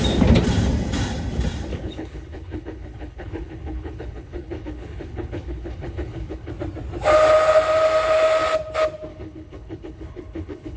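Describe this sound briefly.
Corris Railway No. 4, a small Kerr Stuart narrow-gauge steam tank locomotive.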